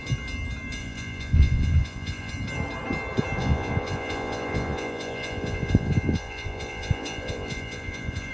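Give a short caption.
Grade-crossing warning bell ringing over and over as the crossing gates come down.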